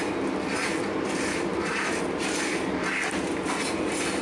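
Dry-roasted whole spices and curry leaves being mixed across a flat tawa by a hand holding a cloth: soft scraping swishes, a little under two a second.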